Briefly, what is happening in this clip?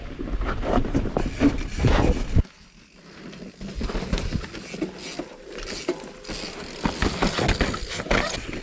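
Mountain bike riding over a rocky technical trail: tyres rolling and the bike rattling, with irregular knocks over the rock.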